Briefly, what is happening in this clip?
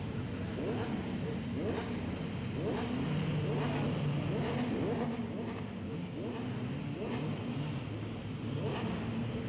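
Several formula race car engines revving on the starting grid, with many quick up-and-down blips of the throttle overlapping.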